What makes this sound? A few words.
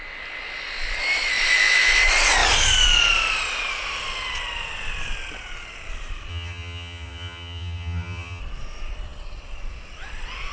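RC car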